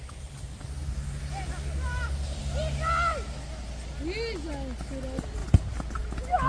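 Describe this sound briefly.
Distant shouts of players on an outdoor futsal court over a low steady rumble.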